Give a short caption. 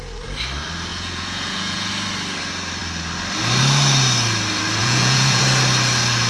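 Maruti Baleno's 1.3-litre diesel engine accelerating, heard from inside the cabin.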